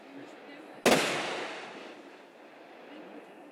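An aerial firework bursts with one loud bang a little over half a second in, and the boom trails off over about a second.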